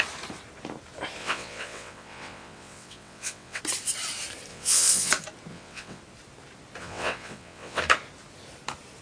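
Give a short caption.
Handling noise from the parts of a Miele canister vacuum.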